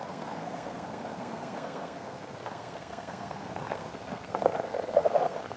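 Rocket engine noise from a Saturn IB lifting off: a steady crackling rumble from its first-stage engines. It grows louder and rougher about four seconds in.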